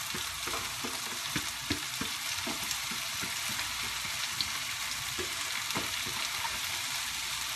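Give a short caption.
Chopped leafy greens sizzling steadily in a frying pan on a gas burner, with light knocks from stirring.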